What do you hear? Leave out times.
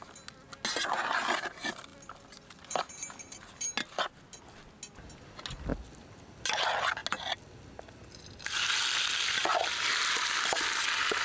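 A metal spatula scrapes and knocks as it stirs raw keema mixture in a steel pot.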